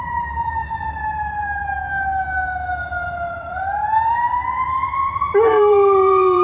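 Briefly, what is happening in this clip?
A fire truck's siren wails, sweeping down and back up.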